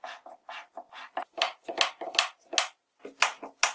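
A string of short, irregular scraping and rubbing sounds from hand work: a melamine-topped table being fitted onto a wooden frame, and a screw being turned into it by hand with a screwdriver.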